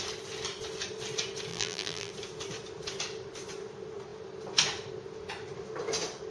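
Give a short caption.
A dog's claws clicking and scrabbling on the hard kitchen floor and counter as it rears up to get at the countertop.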